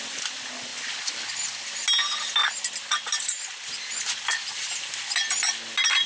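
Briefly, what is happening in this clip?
Small metal parts clinking and knocking together as they are handled: irregular sharp clinks, some with a short metallic ring.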